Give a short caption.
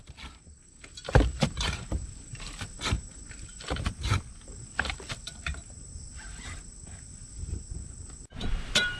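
A short-handled hoe digging into a dry earth bank: irregular sharp clinks and knocks as the blade strikes soil and stones, with scraping and crumbling dirt between strikes.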